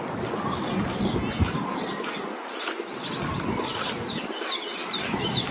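Birds chirping and singing, many short quick calls one after another, over a steady outdoor background noise.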